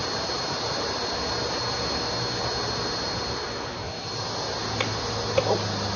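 Table saw and its attached shop vacuum running steadily with no cut under way: an even rushing hiss with a steady high whine over it. A few light knocks of a board being handled near the end.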